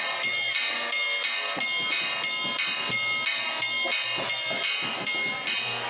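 Metal percussion struck in a steady rhythm, about two to three strikes a second, each leaving a bright, hissy ringing, with soft low thumps now and then.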